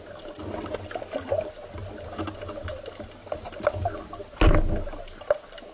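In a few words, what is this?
speared fish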